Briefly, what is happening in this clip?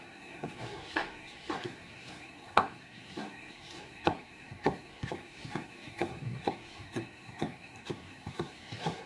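Kitchen knife cutting cucumber on a wooden cutting board.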